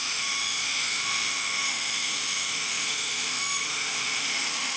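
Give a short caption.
A vacuum cleaner spins up with a rising whine.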